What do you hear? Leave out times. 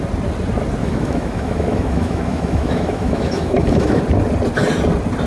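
Mercedes city bus running along a street, heard on board: a steady engine and road rumble with several clusters of knocks and rattles.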